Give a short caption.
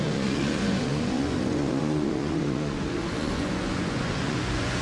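Busy city road traffic, cars and motorbikes passing, heard from a roadside bus shelter. The first part is louder with shifting pitched sound over the traffic.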